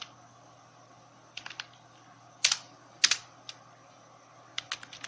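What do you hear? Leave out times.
Computer keyboard typing in uneven runs of keystrokes, with a few louder single key presses standing out. A steady low hum lies underneath.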